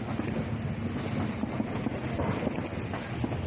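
Wind buffeting a phone's microphone outdoors, a loud, steady rumbling noise.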